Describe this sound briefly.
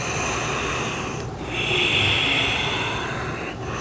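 A woman breathing deeply and rhythmically.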